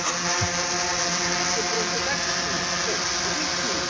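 Quadcopter drone's propellers buzzing steadily in flight, an even multi-toned whine.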